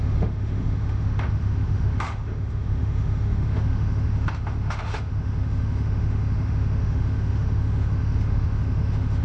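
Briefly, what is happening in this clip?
Tow truck engine idling with a steady low hum, while metal hardware on the wheel lift clinks and knocks as a car is secured for towing.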